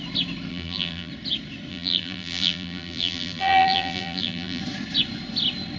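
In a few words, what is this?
diesel train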